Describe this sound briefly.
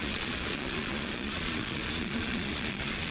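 Freight train's cars rolling past at steady speed: a continuous, even rumble of steel wheels on the rails.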